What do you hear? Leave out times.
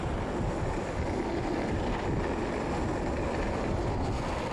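Steady rush of wind over the microphone mixed with the roll of urethane skateboard wheels on asphalt at high speed.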